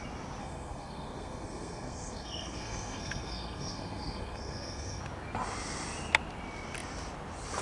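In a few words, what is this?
birds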